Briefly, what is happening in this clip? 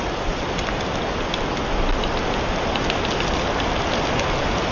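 Loud, steady rushing noise of wind buffeting an outdoor nest camera's microphone, with scattered faint ticks.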